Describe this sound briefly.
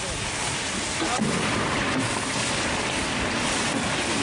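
Curry with its oil, spices and freshly added water boiling and sizzling hard in a large steel pan over a wood fire, a steady rain-like hiss, while it is stirred with long metal ladles.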